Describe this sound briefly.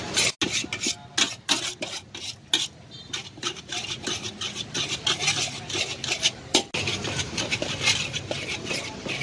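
Metal spatula scraping and clanking against a steel wok as rice is stir-fried, many quick strokes through the whole stretch. A steady low rumble runs underneath.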